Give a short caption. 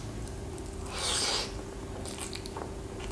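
Close-miked eating sounds of someone eating soft rice with her fingers.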